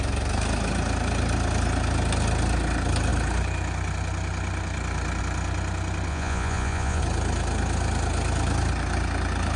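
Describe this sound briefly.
Ford tractor's diesel engine running steadily while it works a rear blade, pushing soil into a pit.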